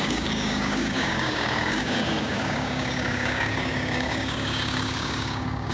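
Old Scania truck's diesel engine running steadily at low speed as the truck creeps forward over mud, a steady high whine riding over the engine note, the plane-like sound of this engine.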